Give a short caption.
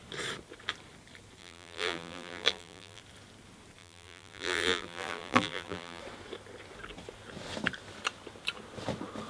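Close-up eating sounds: a person biting into and chewing roast chicken, with irregular crunches and sharp smacking clicks throughout.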